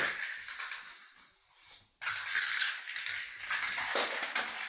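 A whole walnut in its shell rolling and clattering across a ceramic tile floor as kittens bat it about, with sharper knocks as it is struck. The rattling dies down for a moment about one and a half seconds in, then picks up again.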